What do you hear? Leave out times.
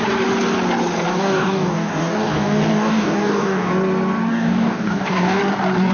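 Junior sedan speedway cars racing on a dirt oval, their engines making a continuous drone whose pitch wavers only slightly as they lap.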